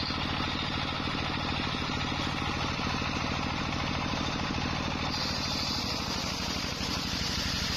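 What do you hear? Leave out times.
A homemade belt-driven circular saw bench runs steadily while ripping a long coconut-wood plank.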